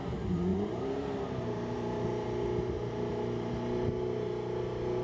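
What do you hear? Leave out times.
McLaren MP4-12C Can-Am Edition's twin-turbo V8 revving while stationary.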